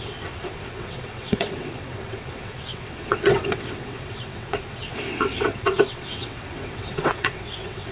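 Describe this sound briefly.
Small clicks and taps of a screwdriver and metal parts at a bread maker's small motor pulley, as its retaining clip is worked onto the shaft. A handful of clicks are scattered through.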